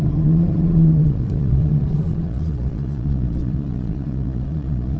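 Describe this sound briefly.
Chevrolet Camaro SS's 6.2-litre V8 heard from inside the cabin at low speed, over road rumble.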